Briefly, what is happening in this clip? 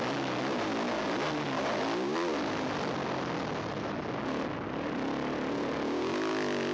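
Yamaha YZ450F four-stroke single-cylinder motocross engine under hard riding, its pitch repeatedly climbing and dropping as the throttle is opened and shut and gears change, over a constant loud rushing noise.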